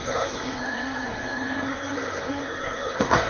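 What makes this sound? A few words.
3D printer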